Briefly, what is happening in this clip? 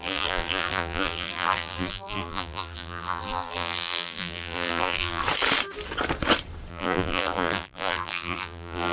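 Close-miked eating: crunching bites and chewing of a fried mozzarella cheese corndog's crisp coating, with irregular clicky crunches throughout.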